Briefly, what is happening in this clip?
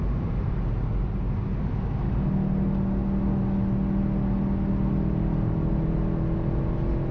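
Golf 7.5 GTI TCR's turbocharged 2.0-litre four-cylinder engine heard from inside the cabin under hard acceleration.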